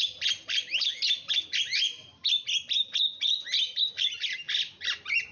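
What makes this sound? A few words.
myna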